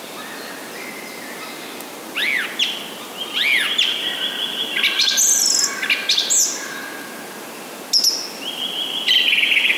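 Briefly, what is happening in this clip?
Songbirds chirping and singing in quick clusters of short, high whistled notes.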